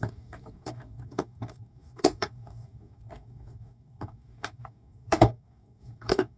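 Storage tub lid being pressed down and snapped shut on an overfull tub: a run of irregular clicks and knocks, loudest about two and five seconds in.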